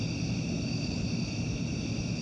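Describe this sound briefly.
Steady high-pitched chorus of night insects, one strand pulsing evenly, over a steady low rumble.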